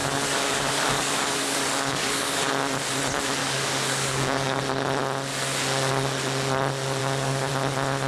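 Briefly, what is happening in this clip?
A model airplane's motor and propeller, heard from a camera on board in flight: a steady buzzing drone that wavers slightly in pitch, with wind rushing over the microphone.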